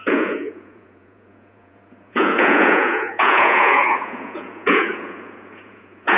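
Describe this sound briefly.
A squash ball being struck by rackets and hitting the court walls during a rally. There are about seven sharp hits, each echoing in the enclosed court.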